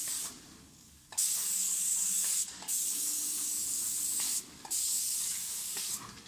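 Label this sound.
spray gun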